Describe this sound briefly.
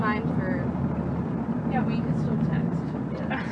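Car engine and road noise heard from inside the cabin while driving, a steady low drone, with indistinct talking at times.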